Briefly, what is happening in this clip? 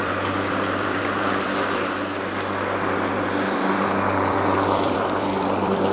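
Stiga Expert Twinclip 950 SQ AE cordless battery lawnmower running while it mows grass with the side-discharge deflector fitted. Its electric motor and spinning twin blade give a steady hum over a rush of cut grass.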